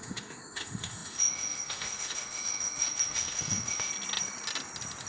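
Bicycle bell rung over and over: a steady high ringing with rapid ticks, starting about a second in.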